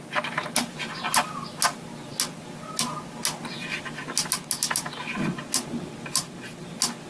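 Sharp plastic clicks, about a dozen at uneven intervals with a quick run of four around the middle, as the washer control board's selector is worked by hand to enter its test mode.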